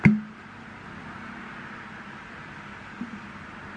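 Plastic protein shaker bottle's flip cap snapping open with one sharp click, followed by a low steady hum and faint hiss, with a small tick about three seconds in.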